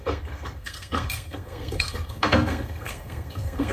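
Steel chopsticks clicking against bowls and a pot in scattered short taps, with noodle slurping and chewing of ramen.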